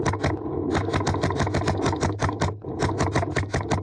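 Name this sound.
paintball marker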